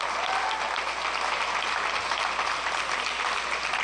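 Audience applauding, a steady run of many handclaps.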